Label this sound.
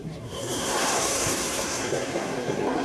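elevator door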